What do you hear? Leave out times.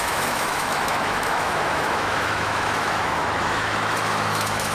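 Steady city street traffic: cars passing with continuous tyre and engine noise.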